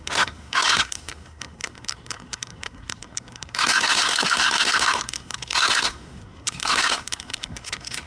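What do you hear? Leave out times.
Battery-powered HK MP7 airsoft replica firing full-auto bursts, a rapid even rattle.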